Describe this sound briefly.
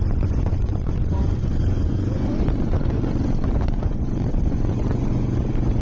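Motorcycle engine running steadily at highway speed, with a heavy rumble of wind noise on the microphone.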